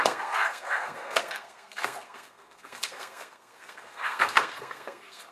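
Soft-sided pet carrier made of 600D Oxford fabric being folded flat by hand: irregular rustling and scraping of the stiff fabric panels, with several sharp knocks as the panels fold over.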